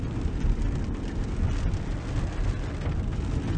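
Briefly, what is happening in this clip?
Heavy rain falling on a moving car's roof and glass, heard from inside the cabin, over a steady low rumble of tyres on the wet road.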